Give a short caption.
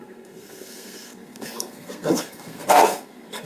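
A dog on the bed barking.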